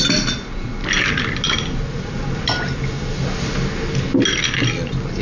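Glasses and dishes clinking: a series of short, irregular clinks, some with a brief ringing tone.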